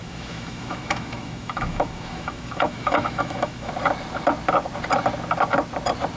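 Magnetized screwdriver driving a small screw into the tone-arm mount of a Technics SL-1200 turntable: a run of irregular light metal clicks and ticks that starts about half a second in and grows busier and louder.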